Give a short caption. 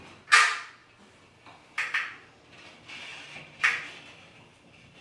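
Manual caulking gun being squeezed while laying a bead of caulk along a bathtub joint.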